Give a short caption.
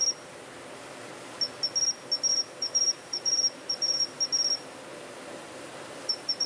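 A matsumushi (pine cricket, Xenogryllus marmoratus) singing.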